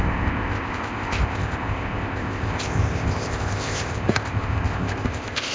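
A fox nosing at a phone lying on the ground, right up against its microphone: close rustling with a few scattered taps and clicks as it touches the phone.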